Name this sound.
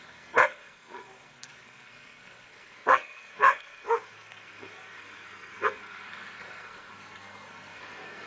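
dog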